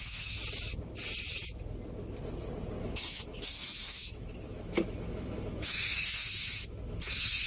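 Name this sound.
spray can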